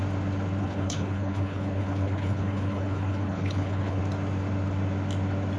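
A steady low hum with a few soft clicks and wet squishes from chewing and from grilled pork belly being torn apart by hand.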